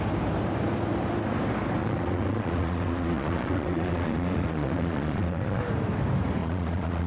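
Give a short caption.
Steady traffic noise on a busy city road: cars and buses running past, with a low engine hum underneath.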